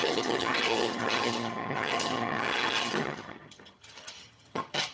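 Kitchen clatter of dishes and cutlery being handled on a counter, over a steady electric hum that stops about three seconds in. Two sharp clicks follow near the end.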